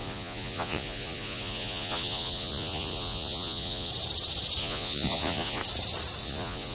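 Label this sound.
insects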